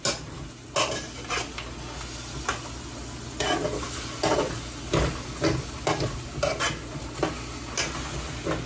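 A metal spoon scraping and knocking against a metal cooking pot as rice is turned over, in irregular strokes about once a second. Under the strokes runs a steady faint sizzle of the rice cooking as its water dries out.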